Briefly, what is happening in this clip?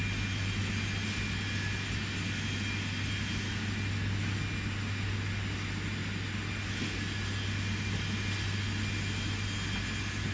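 Steady drone of factory machinery, a low hum under a constant wash of noise that does not change.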